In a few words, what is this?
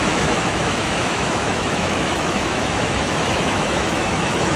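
rain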